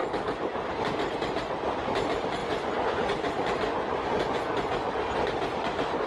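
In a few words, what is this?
train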